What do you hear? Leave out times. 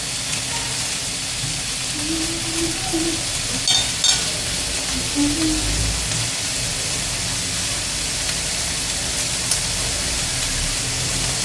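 Pieces of fatty meat sizzling steadily in oil in a nonstick frying pan, stirred with wooden chopsticks that clack against the pan now and then.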